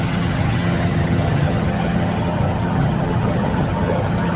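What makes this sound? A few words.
car engine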